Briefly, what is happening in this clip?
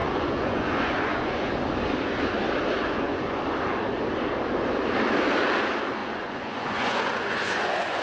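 F-4EJ Kai Phantom II's twin J79 turbojets running as the jet taxis, a steady rumble with a thin high whine.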